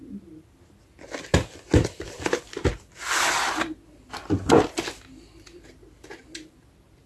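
VHS tapes and their plastic cases being handled: several sharp plastic knocks and clicks, with a short rustling scrape about three seconds in.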